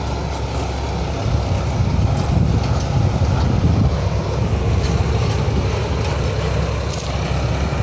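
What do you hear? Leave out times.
Sonalika 745 RX tractor's diesel engine running steadily under load while pulling a Jaswant rotavator, with the tiller churning through dry soil.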